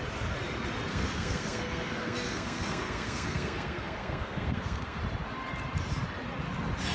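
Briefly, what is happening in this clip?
Steady rumble of a metro train running on an elevated line.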